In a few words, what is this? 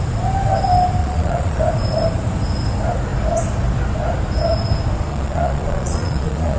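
insects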